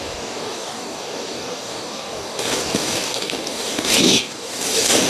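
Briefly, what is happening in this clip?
A steady rushing outdoor background noise.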